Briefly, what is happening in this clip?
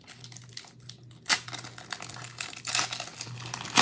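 A Panini Prizm basketball trading-card pack's wrapper crinkling as it is handled and torn open by hand.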